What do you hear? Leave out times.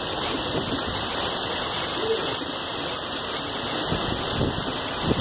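Heavy rain pouring down in a strong storm, a steady hiss of downpour.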